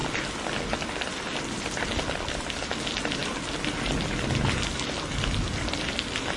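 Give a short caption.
Heavy rain falling steadily on a hard wet surface: a dense hiss full of small drop splashes.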